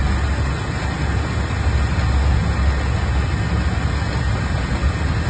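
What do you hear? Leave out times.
Fiber laser cutting machine running while it cuts a steel section: a steady hiss over a low rumble.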